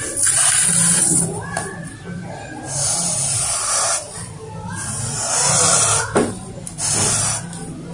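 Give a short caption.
Black marker pen drawing on paper.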